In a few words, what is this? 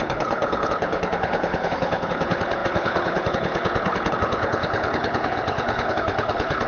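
moped engine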